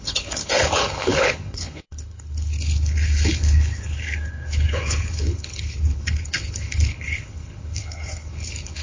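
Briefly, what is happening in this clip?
Fibrous pulp of roasted palmyra palm fruits being torn and pulled apart by hand in a steel bowl, with soft tearing and rustling and a few sharp knocks.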